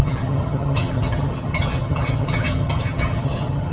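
A metal spoon scraping and clinking against a stainless steel saucepan and a stoneware bowl as sauce is spooned out: a run of small, irregular clinks over a steady low hum.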